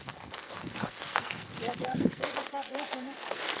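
Footsteps through dry grass and brush, dry stems crunching and rustling underfoot in an irregular patter, with a faint voice in the background near the middle.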